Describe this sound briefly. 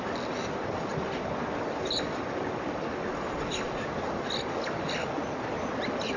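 Short, high bird chirps and calls scattered over a steady rushing background noise.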